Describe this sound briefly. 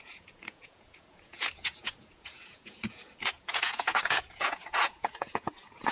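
A sheet of printed paper being folded and creased by hand: irregular bursts of crinkling and rustling as fingers press and run along the folds, with short pauses between.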